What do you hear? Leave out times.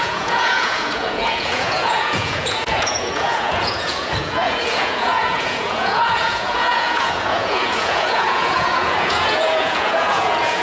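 A live basketball game echoing in a gymnasium: the ball bouncing on the hardwood court, with the voices of players and spectators throughout.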